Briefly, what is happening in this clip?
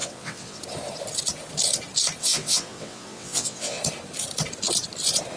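Whittling knife slicing thin shavings from a small carved wooden figure: irregular runs of short, crisp snicks, one per cut.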